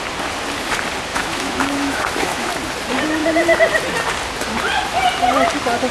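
Footsteps on a gravel path, with short irregular crunches, and people's voices talking in the background from about two and a half seconds in.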